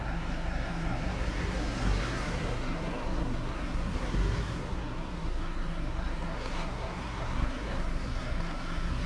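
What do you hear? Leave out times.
Mahindra Thar 4x4's engine running steadily as it is driven over off-road ground, after being guided onto the line.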